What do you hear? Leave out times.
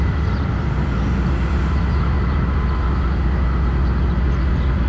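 Diesel locomotives running light, their engines making a steady low rumble as they roll across the bridge.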